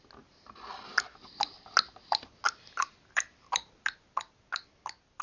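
Steady tongue clicks, about three a second, imitating a ticking oven timer counting down while the pretend food cooks.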